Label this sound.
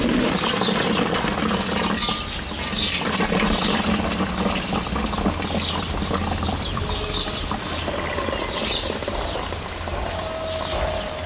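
pouring water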